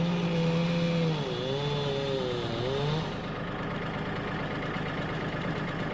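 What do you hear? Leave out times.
Stihl chainsaw cutting into a standing tree trunk. The engine note rises and wavers under load in several spells of cutting, and runs more steadily between them.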